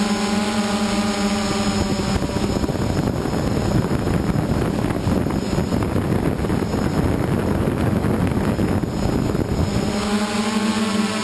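Small multirotor drone's electric motors and propellers, heard from the camera on board. A steady, pitched hum changes about one and a half seconds in to a rough, noisy rush. The hum returns for the last two seconds.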